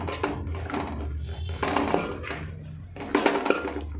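A metal spoon scraping and knocking against a metal cooking pot in a few separate strokes, stirring a frying onion, tomato and green chilli masala.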